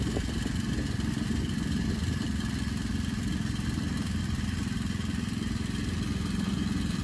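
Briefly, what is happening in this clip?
Miniature 7 1/4 inch gauge locomotive running steadily along the track.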